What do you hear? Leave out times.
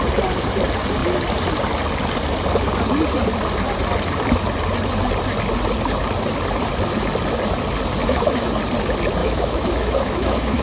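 Steady running, trickling water in a shallow pond.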